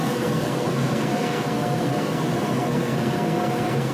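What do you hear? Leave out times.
Montgomery Kone elevator carrying its car down to the ground floor.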